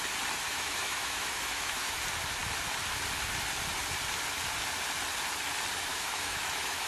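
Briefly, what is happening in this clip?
Steady hiss of falling water spray.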